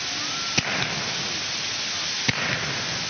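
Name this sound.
fireworks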